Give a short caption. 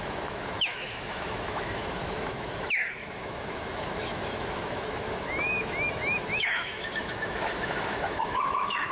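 Tropical wetland ambience: a steady high drone of insects with several bird calls.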